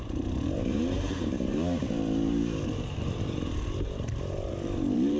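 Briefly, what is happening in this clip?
Enduro motorcycle engine under hard riding, revving up and down over and over as the throttle is opened and shut through sandy ruts.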